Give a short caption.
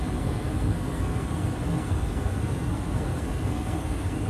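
Steady low background noise, like a fan or machinery running.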